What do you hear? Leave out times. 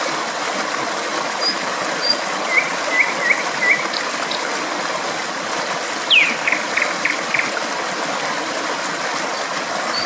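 Steady rush of a flowing stream.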